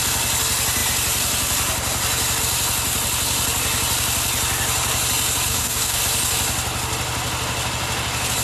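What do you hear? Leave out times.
Sawmill log band saw running steadily, a low motor hum under a bright hiss as the blade rips through a log.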